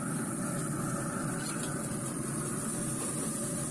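Pellet grill running with a steady mechanical hum, under a steady high hiss of steaks sizzling on the hot grates.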